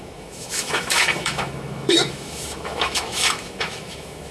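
Rustling and scraping of a sheet of trading cards being handled and laid down on a countertop, with one short, sharp sound about two seconds in.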